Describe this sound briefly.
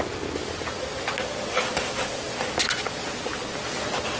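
Small sounds from a pile of sleeping three-week-old Aussiedoodle puppies.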